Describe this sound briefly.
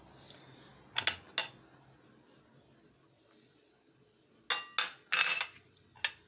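Kitchen utensils and containers clinking and tapping against a bowl while stuffing ingredients are put in: scattered sharp clinks, some single and some in quick clusters.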